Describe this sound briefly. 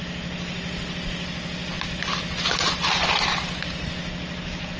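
Irregular crackling and rustling in short bursts.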